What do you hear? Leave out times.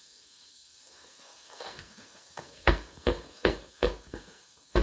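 Air hissing steadily out of a punctured tubeless mountain bike tyre, the leak not yet sealed by the sealant, slowly getting quieter.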